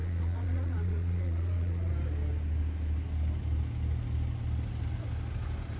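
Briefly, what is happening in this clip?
A Toyota passenger van's engine idling: a steady low hum, with faint voices in the background.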